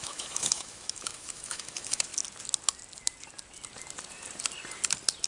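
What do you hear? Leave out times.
Puppy gnawing a chew bone: irregular clicks and crunches of teeth working the chew.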